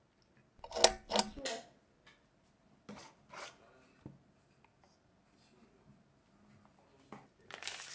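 A few sharp knocks and clicks of packaging being handled, then a mix packet torn open near the end with a crinkly ripping noise lasting about a second and a half.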